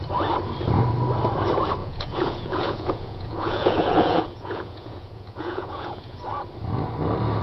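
Small electric RC trail crawler climbing over a pile of loose wooden boards. Its motor and gears hum, rising and falling in pitch twice as the throttle is worked. Scattered clicks and knocks come from the tyres and chassis on the wood, sharpest just after the start, with a cluster about three and a half seconds in.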